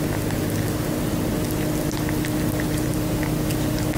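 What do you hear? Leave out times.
A spatula stirring thick cocoa-and-honey chocolate paste in a small glass cup: faint sticky squelches with light, scattered clicks of the spatula against the glass.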